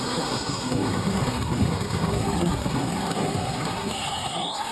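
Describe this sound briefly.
Brushless electric motor of an Axial Exo RC buggy (Tekin RX8 speed controller, 4600 four-pole motor on 3S) whining, its pitch rising and falling again and again as the throttle is punched and let off. It runs over a rumble of tyres on pavement.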